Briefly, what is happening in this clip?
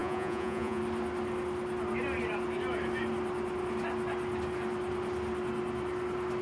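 Old circle sawmill running idle between cuts: the large circular saw blade and its drive spinning with a steady, unchanging hum and no log in the cut.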